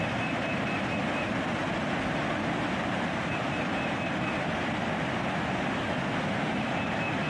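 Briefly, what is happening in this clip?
Floodwater rushing through the rapids of a swollen river: a steady, unbroken wash of water noise.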